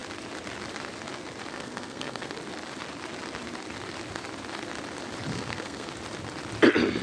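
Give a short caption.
Heavy rain falling steadily.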